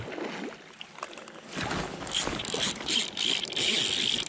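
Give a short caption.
River water splashing and swirling around a mesh landing net held in the current, with scattered clicks and swishes.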